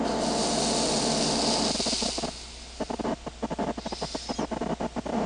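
Steady hiss over a low electrical hum. About two seconds in it drops away into a run of quick, irregular clicks.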